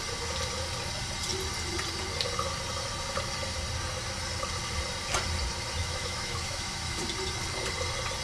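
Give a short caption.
Cold water running steadily from a bathroom tap into a sink, with small splashes and drips as the face is rinsed after a wet shave.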